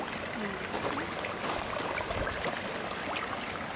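Koi thrashing and crowding at the surface of a pond: a steady wash of moving water with many small, irregular splashes.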